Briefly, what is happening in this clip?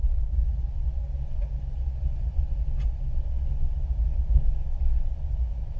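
Off-road 4x4 driving slowly along a dirt trail, heard from inside the cab: a steady low engine and road rumble, with one sharp click late on.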